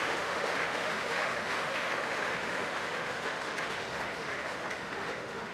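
Audience applauding: dense, steady clapping that slowly dies away over the last few seconds.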